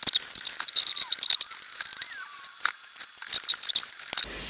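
Irregular small clicks, taps and crinkly rustling of screws and small parts being handled and sorted, with a couple of faint squeaks in the middle; the sounds stop shortly before the end.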